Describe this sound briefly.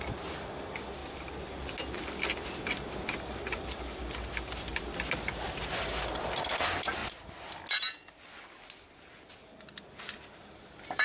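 Socket ratchet wrench clicking as it turns the bolts behind a rear hub and drum-brake backing plate.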